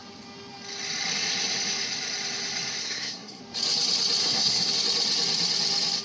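Wood lathe running with a steady hum while a hand-held turning chisel cuts into the spinning wooden blank: a loud hissing scrape of shavings coming off, in two long passes with a short lift of the tool between them.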